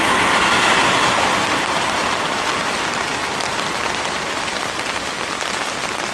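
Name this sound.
train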